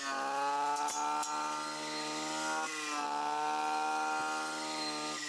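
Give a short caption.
Brush cutter engine running at high revs while its disc blade mows through dense green growth.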